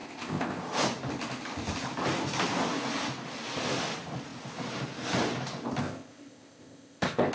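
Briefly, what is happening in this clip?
Rustling and scraping with a few knocks as a person climbs onto a homemade double-wall corrugated cardboard desk and sits on it, testing whether it holds her weight.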